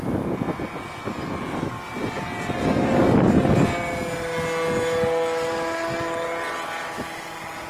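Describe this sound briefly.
Radio-controlled model airplane flying overhead.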